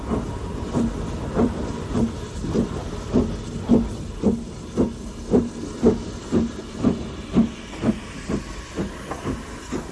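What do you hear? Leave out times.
BR Standard Class 4 4-6-0 steam locomotive working by.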